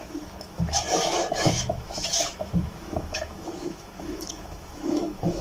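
A wooden spoon stirring a thick chickpea curry in a speckled non-stick pot, scraping and rubbing against the bottom and sides in irregular strokes. The stirring is busiest between about a half and two and a half seconds in.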